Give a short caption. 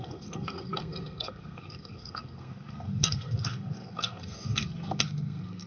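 Close-miked eating sounds: fingers mixing rice and rajma curry on a steel plate, with many scattered sharp clicks of fingers against the plate, and chewing.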